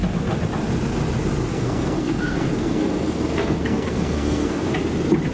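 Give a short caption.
CAT 320D2 hydraulic excavator's diesel engine working under load while its steel bucket scrapes and breaks up worn asphalt, with steady clattering and scraping of asphalt chunks.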